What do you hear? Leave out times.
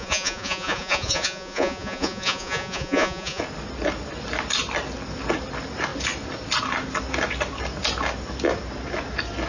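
Close chewing of boneless chicken feet with the tendons left on: irregular clicks and crunches from the mouth.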